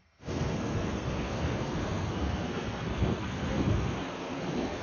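Muddy flash-flood water rushing in a fast torrent: a loud, steady roar of water that cuts in abruptly about half a second in.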